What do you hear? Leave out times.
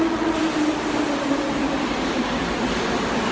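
Ema-502 metro train pulling out of the station and running past at close range: traction motors whining and steel wheels running on the rails, loud and steady, with motor tones that shift in pitch as it gathers speed.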